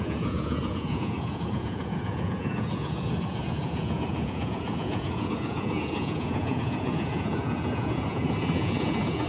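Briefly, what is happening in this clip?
Malkit combine harvester running while it cuts rice, its engine and threshing machinery making a loud, steady mechanical noise.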